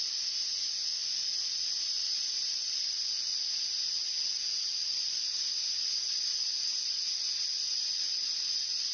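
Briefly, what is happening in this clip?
Pressure cooker whistling.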